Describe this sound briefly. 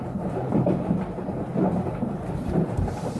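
A cloth rubbed hard back and forth over a white appliance panel, scrubbing off leftover label adhesive.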